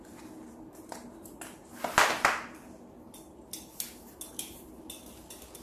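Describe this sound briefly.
Louis Vuitton Pont Neuf leather belt being pulled off and handled.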